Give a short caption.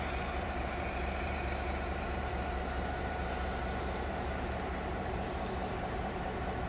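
Diesel-electric locomotive R21 of Taiwan Railways idling steadily, a constant low engine drone with even humming tones.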